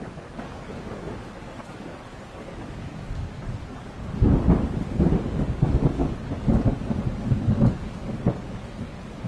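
Thunderstorm: a steady hiss of rain, then about halfway in a thunderclap breaks into a crackling, rolling rumble that lasts about four seconds before easing off.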